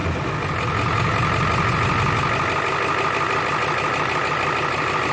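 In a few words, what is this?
diesel engine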